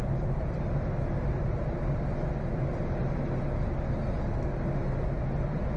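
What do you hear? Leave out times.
Steady cabin noise inside a Boeing 737-800 in high-speed flight. The CFM56-7B turbofan engines and the airflow make an even rush with a constant low hum under it, unchanging throughout.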